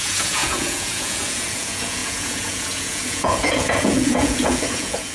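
Pan of boiling water with lazy cottage-cheese dumplings cooking in it, a steady bubbling hiss. About three seconds in, a spoon knocks and scrapes against the pan six or seven times, then the sound fades out.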